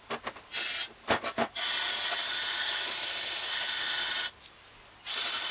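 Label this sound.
welder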